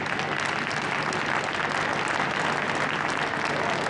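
Audience applauding, a steady clatter of many hands clapping at once.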